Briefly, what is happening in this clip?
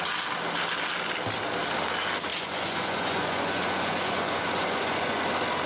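Treadmill belt and motor running under a motorized LEGO Technic 8x8 truck.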